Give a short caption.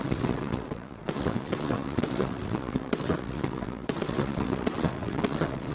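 Fireworks display: aerial shells launching and bursting in quick succession.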